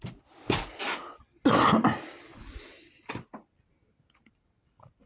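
A shirt's fabric being torn apart by hand: two short rips about half a second in, then a louder, longer tear about one and a half seconds in that trails off.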